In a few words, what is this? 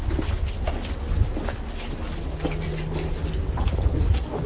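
footsteps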